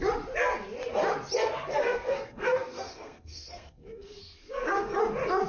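Dog barking over and over in quick short barks, with a pause about three seconds in before the barking starts again.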